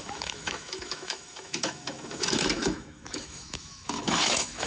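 Panasonic PV-V4022 four-head VHS recorder's tape mechanism clicking and whirring as it unloads and ejects a cassette. A denser run of clicks comes about halfway, and the loudest clatter comes near the end as the cassette comes out of the slot and is handled.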